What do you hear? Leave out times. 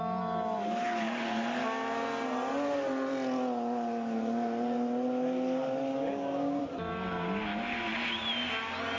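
BMW 3 Series rally car's engine revving hard, its note rising and falling as it accelerates, shifts and lifts through a sequence of passes. The sound breaks off and picks up again abruptly several times.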